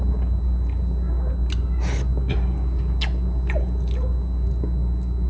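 A man chewing a mouthful of soft stewed milkfish close to the microphone: scattered wet mouth clicks and smacks, with a longer hissy smack about two seconds in, over a steady low hum.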